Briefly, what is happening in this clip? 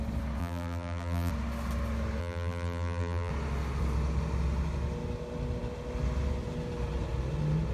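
Self-propelled forage harvester running while it chops silage corn and blows it into a truck.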